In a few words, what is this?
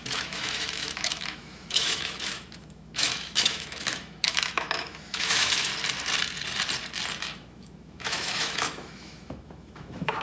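LEGO bricks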